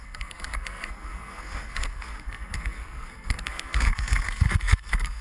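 Wind buffeting the microphone of an action camera worn by a rider moving downhill, with the hiss and scrape of snow sliding under the rider; the buffeting and scraping grow loudest and most uneven about three and a half to four and a half seconds in.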